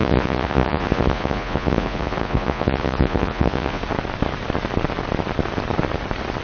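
Surface noise of an old 1950s film soundtrack: a steady hiss with many irregular clicks and pops.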